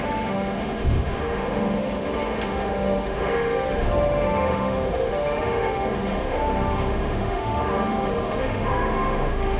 Christmas Church Bells, Icy Sharp Rain, Pigeons on the Roof & The City Sounds - IN THE ATTIC DURING THE CHRISTMAS DAY
During this Christmas Day I wanted to record the Christmas Church Bells and the Rain simultaneously! I was very lucky today & I made a great "AMBISONICS RECORDING" of the Christmas Church Bells, Icy Sharp Rain, Pigeons and Sounds From The Streets. A nice long session of Christmas Church Bells (ca. 10 mins) made a great atmosphere recording. 1km distant Church Bells sounded very nice today, maybe also because of the Icy & Sharp Rain!
Niedersachsen, Deutschland, December 2021